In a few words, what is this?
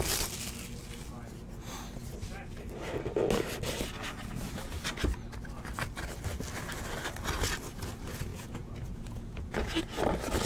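shrink wrap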